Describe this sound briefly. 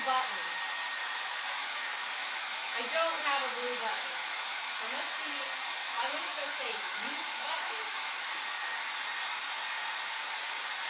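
Handheld hair dryer running steadily, blowing hot air onto crayons glued along the edge of a canvas to melt the wax.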